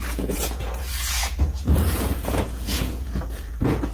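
Large cardboard box being handled and shifted, its surface rubbing and scuffing, with a short knock about two seconds in and another near the end as it bumps against a wooden dresser.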